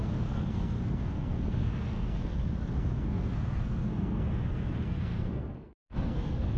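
Motorboat running at speed: a steady low engine drone under wind buffeting the microphone and the rush of water along the hull and wake. The sound cuts out for a moment about five and a half seconds in, then carries on.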